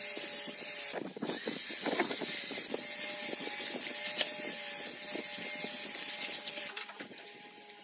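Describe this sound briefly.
Corded electric drill with a wide Forstner-type bit boring a concealed-hinge cup hole into a pine panel.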